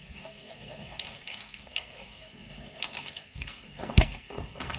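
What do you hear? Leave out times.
Dishes and kitchen utensils being handled: irregular clinks and knocks, a few of them ringing briefly.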